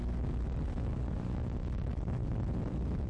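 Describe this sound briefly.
Small FPV racing quadcopter's brushless motors and propellers running, loud and close, with a steady buzzing drone as it flies.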